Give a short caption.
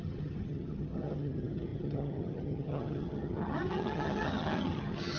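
A stream of motorcycles riding past with engines running.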